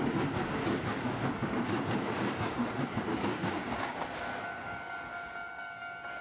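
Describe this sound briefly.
Japanese railway level-crossing warning bell ringing in a steady pulsing rhythm while two Keisei 3000-series electric trains pass one after the other, each a long loud rush with wheels clacking over the rail joints.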